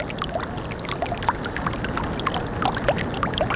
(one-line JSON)
{"title": "Rice University, Main St, Houston, TX, USA - that laughter/broken water main", "date": "2013-10-09 23:58:00", "description": "Water burbling up from a broken water main and flowing out of a crack in pavement. Background sound of a automatic sprinkler aimed into a garden enclosed by heavy cloth sunscreens.\nSony PCM D50", "latitude": "29.72", "longitude": "-95.40", "altitude": "20", "timezone": "America/Chicago"}